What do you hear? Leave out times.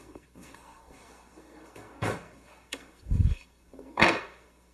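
Wooden workpieces being handled and set on a wooden workbench: a few scattered sharp wooden knocks and several dull thumps.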